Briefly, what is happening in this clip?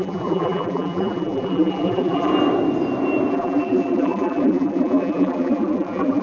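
Jet airliner flying overhead.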